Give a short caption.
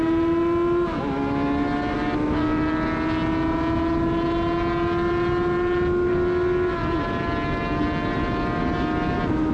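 Single-cylinder four-stroke engine of a heavily modified Junak racing motorcycle, heard onboard at racing speed.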